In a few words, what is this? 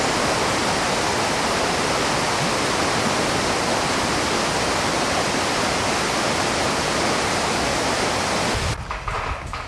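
stream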